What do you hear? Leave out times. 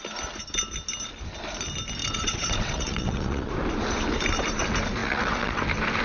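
Esker Japhy single-speed mountain bike rolling over a dirt trail: knobby tyres on dirt and the bike clattering and clinking over bumps.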